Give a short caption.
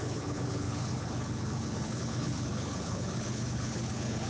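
A steady, loud low engine drone with a constant hum, unchanging throughout.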